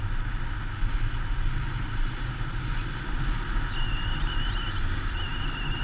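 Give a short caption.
Wind buffeting a GoPro's microphone during a fast ski descent, a steady heavy rumble, with the hiss of skis sliding over packed snow.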